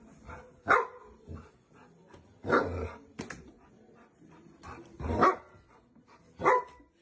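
St. Bernard barking during play, four loud barks spread across a few seconds.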